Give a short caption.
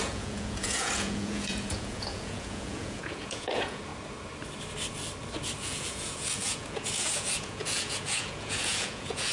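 Kitchen knife chopping bean sprouts on a wooden cutting board.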